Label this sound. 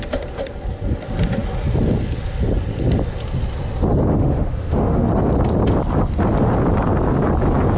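wind noise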